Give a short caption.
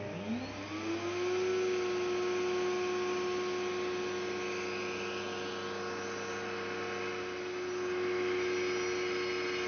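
Router in a router table running at full speed.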